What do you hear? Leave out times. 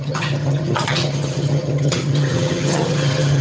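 Running water with a steady low hum under it and occasional knocks.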